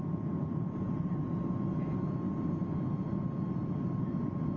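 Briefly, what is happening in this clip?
Cabin noise inside a Boeing 737 MAX just after takeoff, heard from a window seat beside the engine. A loud, steady, deep rush of airflow and engine noise, with a thin steady high tone over it.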